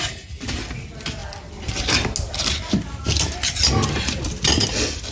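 Irregular crackling and clicking at a wood-fired chulha as the burning firewood sticks under the iron griddle are handled and pushed in, getting busier about one and a half seconds in.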